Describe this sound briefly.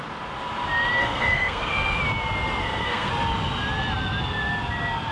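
City street noise: traffic with a steady low rumble.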